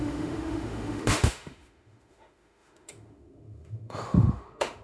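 A loud sharp bang from an accidental short circuit on a live high-voltage switch-mode power supply board as the test probe slips, caused by carelessness. The steady fan hum cuts out right after as the power trips, and a smaller sharp crack follows near the end.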